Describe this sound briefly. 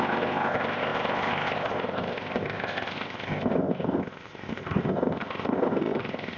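Bell 412 twin-turbine helicopter flying low and hovering, its rotor and turbine noise loud and continuous.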